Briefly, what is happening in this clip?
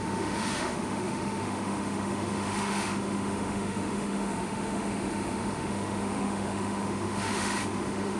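Bench polishing motor running steadily with a low hum, its mop spinning. About eight short hissing rubs stand out as a watch case is touched against the spinning mop to polish it.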